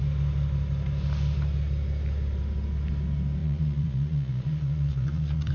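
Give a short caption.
A 2010 Infiniti G37 coupe's 3.7-litre V6 idling through a catless exhaust and cold air intake: a steady low drone.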